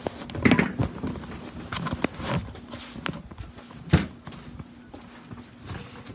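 Footsteps and handling knocks from a handheld phone being carried across a carpeted floor: irregular thumps and clicks, the loudest about a second in and again about four seconds in.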